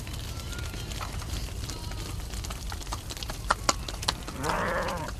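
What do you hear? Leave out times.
A flock of sheep moving and grazing.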